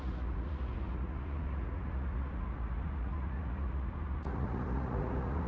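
Steady cabin noise of an airliner in flight, a continuous hum and rush from the engines and airflow. A single click about four and a half seconds in, after which the noise shifts slightly in tone.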